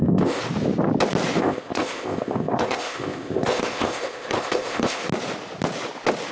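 M16 rifle shots fired one at a time by several shooters on a firing line: about a dozen sharp cracks at an uneven pace, mostly half a second to a second apart.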